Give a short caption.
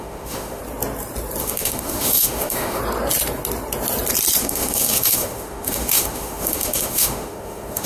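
Adhesive tape being pulled off and wrapped tightly around a bundle of rose stems, giving irregular sharp crackles and short rustles.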